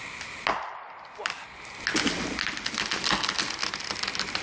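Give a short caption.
Two sharp axe chops into a dead standing tree.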